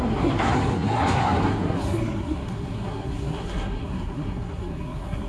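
Diesel engine of a Hino truck running as the truck drives slowly off a ferry's bow ramp, over a steady low rumble.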